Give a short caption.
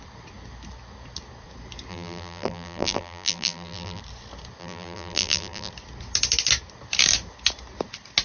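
Ratcheting crimping tool clicking as it crimps an insulated ring terminal onto a ground wire: scattered light clicks.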